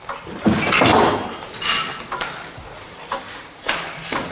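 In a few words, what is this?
dishes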